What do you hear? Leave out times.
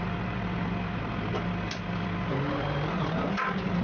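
Workshop room tone: a steady low electrical hum, with a few sharp metallic clicks and taps from hand tools being handled on the truck's panels.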